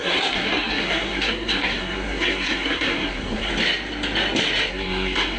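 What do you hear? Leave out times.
Hitachi mini crawler excavator's diesel engine running, its pitch rising and falling again and again as the arm and bucket work.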